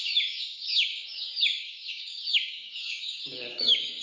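Aseel chick peeping loudly over and over, about two calls a second, each call falling in pitch. These are the shrill repeated peeps of a chick in distress while being held in the hand.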